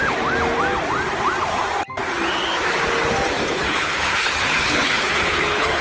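Police vehicle siren on a yelp setting, wailing up and down about three times a second for a second and a half, over the steady rush of a convoy of police buses passing on a highway.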